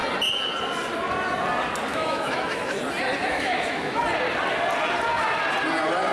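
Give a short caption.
Spectators' voices talking over one another in a large gymnasium.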